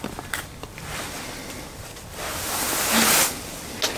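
Close rustling and handling noise as a large fish is lifted and held, swelling into a louder rustle about two and a half seconds in, then two sharp clicks near the end.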